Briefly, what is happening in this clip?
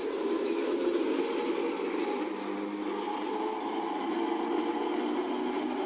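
Toyohashi Railway streetcar running along its street track.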